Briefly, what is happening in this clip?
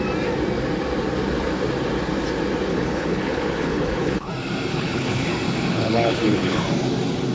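Gas burner firing steadily under a large aluminium cooking pot.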